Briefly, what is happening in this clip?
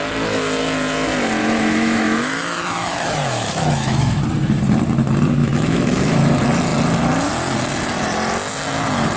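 Off-road tuff truck's engine revving hard, its pitch climbing and dropping over and over as the throttle is worked.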